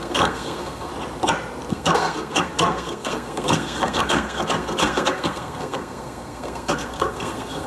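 Hand paring with a Narex bench chisel, shaving a wooden tenon: a run of short scraping strokes of steel on wood, coming at an uneven pace.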